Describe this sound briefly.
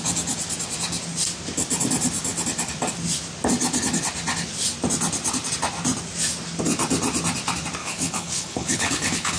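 Colored pencil shading on paper: faint, rapid scratching strokes in short runs with brief pauses between them.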